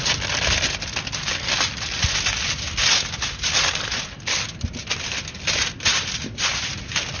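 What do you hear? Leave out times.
Aluminium foil crinkling and rustling in irregular handfuls as it is folded and creased by hand.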